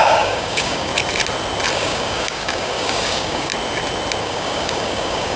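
Hands tying a snare line onto a stick: a few small, scattered clicks and handling rustles over a steady hiss.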